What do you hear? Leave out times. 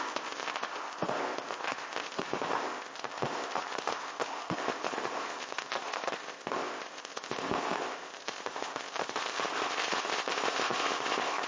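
Consumer fireworks: a cake on the ground firing shot after shot, with bursts popping and crackling overhead in dense runs and short lulls. A few short whistles come through now and then.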